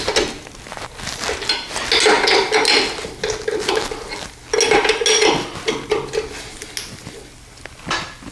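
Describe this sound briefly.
Metal hand tools clicking and clinking in irregular bursts while the bolts on a VW swing-axle rear spring plate are snugged up, not yet to final torque.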